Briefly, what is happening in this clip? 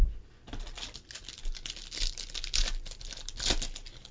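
A silver foil trading-card pack crinkling as it is torn open.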